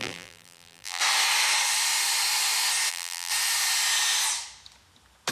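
Hand-held hair dryer blowing steadily for about three and a half seconds, switched on abruptly about half a second in and winding down near the end, with a few short clicks of handling before and after.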